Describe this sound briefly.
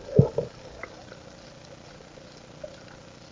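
Underwater gurgling and bubbling.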